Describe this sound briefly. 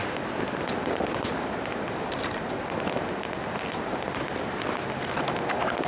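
Wood campfire crackling with irregular sharp pops.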